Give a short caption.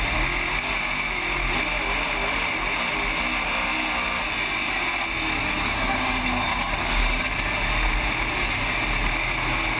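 Dirt-track race car engine at racing speed, heard from inside the cockpit, its pitch rising and falling over and over as the car runs laps, under a constant rush of wind and track noise.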